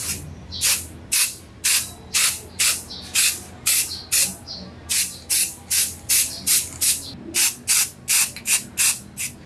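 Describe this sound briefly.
Hand sanding of a metal part.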